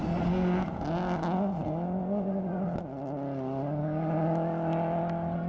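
Subaru Impreza WRX STI rally car's turbocharged flat-four engine revving hard through a gravel corner, its note wavering, then dropping with a gear change about two and a half seconds in and climbing steadily as the car accelerates away.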